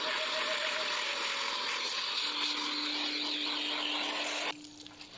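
Household vacuum cleaner running steadily as its nozzle sucks dust and grit out of the hollow cells of pumice blocks. It cuts off about four and a half seconds in, followed by a short run of sharp, irregular spattering sounds as water is sprayed into the blocks.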